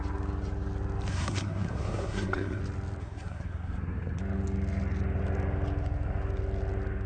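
Steady low hum of an idling engine or similar running machine, holding a few even tones throughout, with a brief knock about a second in.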